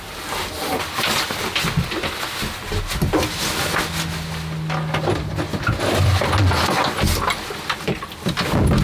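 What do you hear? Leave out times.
Rustling and irregular knocks of boots, clothing and camping gear being handled and packed up.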